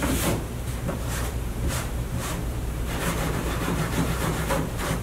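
The scrubby side of a sponge rubbing damp paper off a laser-print transfer on a canvas board, in short scratchy strokes about two a second as the wet paper pills away. A sharp knock at the very start.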